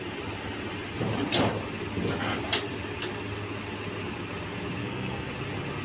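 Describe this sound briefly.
A heavy machine's diesel engine running steadily, with a few short, sharp metallic sounds from steel parts.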